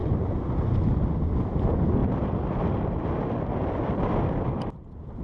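Strong wind buffeting the camera microphone: a steady low rumble that drops away briefly near the end, then returns.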